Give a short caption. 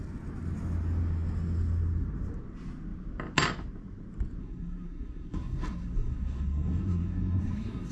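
Graphite pencil rubbing over tracing paper on a rubber carving block.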